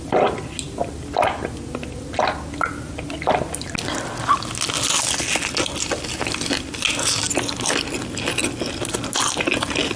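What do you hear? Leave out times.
Close-miked biting and chewing of a flaky croissant breakfast sandwich.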